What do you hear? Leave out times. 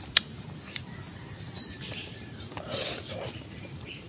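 A steady, high-pitched chorus of insects.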